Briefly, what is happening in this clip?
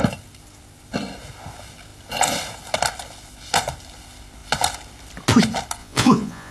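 Scattered light clinks and knocks.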